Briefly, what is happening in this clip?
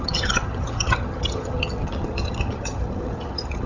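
Close-miked chewing of a mouthful of yee sang salad, with a string of irregular short wet clicks and crackles from the mouth.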